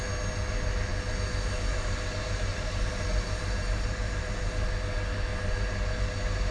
power station, Toplarniška ulica, Ljubljana - industrial ambience
near the thermo-electrical power station, buzz and hum from the electrical devices.
(Sony PCM-D50, DPA4060)